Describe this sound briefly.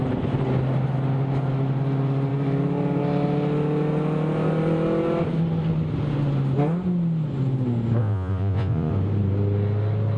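Toyota Celica GT's 1.8-litre four-cylinder engine, heard from inside the cabin, pulling hard during an autocross run. Its pitch climbs and falls again and again as the driver accelerates, lifts and shifts.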